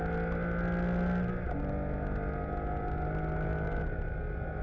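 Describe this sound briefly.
Porsche Cayman S flat-six engine under full throttle, heard from inside the cabin.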